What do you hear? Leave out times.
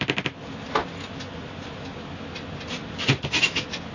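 Cordless drill/driver driving screws into drywall anchors in a ceiling.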